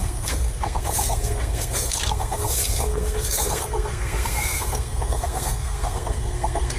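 Chickens clucking in short runs of quick notes, repeated several times, with the crunch of footsteps on dry grass.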